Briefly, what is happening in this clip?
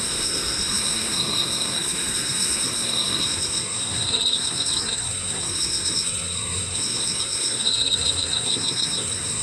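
A chorus of night insects calling: steady high-pitched buzzing trills.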